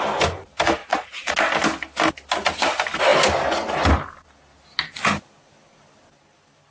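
Refrigerator pull-out drawer being slid and handled: a quick run of clicks, knocks and sliding rattles, with a heavier thump about three and a half seconds in, then two light clicks.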